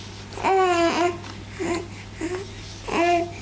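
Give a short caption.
Six-week-old baby cooing: about five short, pitched vocal sounds.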